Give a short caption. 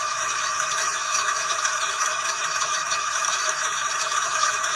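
Steady rain: an even hiss flecked with countless small drop ticks, holding the same level throughout.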